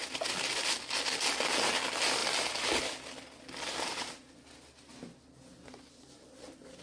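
Tissue paper crinkling and rustling as it is unwrapped from around a book, dying away about four seconds in, with only faint handling sounds after.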